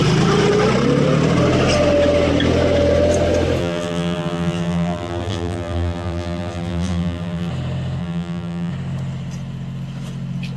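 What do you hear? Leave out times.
John Deere tractor's diesel engine running hard under load, its speed rising and falling repeatedly as it hauls a sand-loaded trolley up a sandy bank, with scattered knocks.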